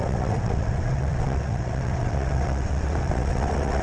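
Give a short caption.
Ford F-250 plow truck's engine running steadily as the truck drives through the snow, with a rushing noise of tyres and snow over it and a few light knocks.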